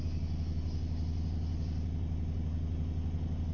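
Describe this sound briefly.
A bus engine running steadily, heard from inside the passenger cabin as an even low drone.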